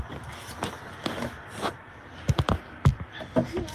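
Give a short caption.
Handling noise from a handheld phone camera pressed against the body and clothing while its holder moves: faint rubbing broken by irregular sharp knocks and thumps.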